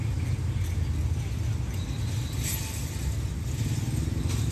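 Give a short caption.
Steady low rumble of road traffic.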